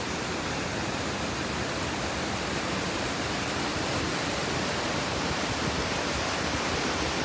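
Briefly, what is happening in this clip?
Waterfall and its creek rushing over granite boulders: a loud, steady noise of falling and tumbling water.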